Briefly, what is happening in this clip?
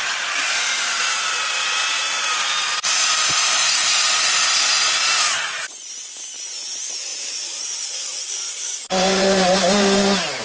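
A chainsaw runs and cuts into a hardwood stump, as a steady high-pitched cutting noise with a wavering whine.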